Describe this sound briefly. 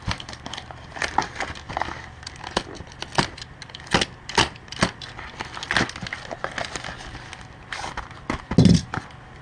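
Plastic mailer bag being slit with a utility knife and torn open, crinkling with many scattered sharp crackles and clicks.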